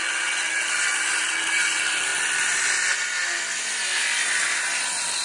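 Ryobi cordless circular saw cutting through a thick wooden post, its blade running steadily through the wood.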